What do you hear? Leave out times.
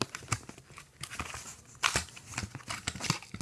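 Plastic blister pack of a carded Hot Wheels car being crinkled and torn open by hand, with irregular crackles and rips.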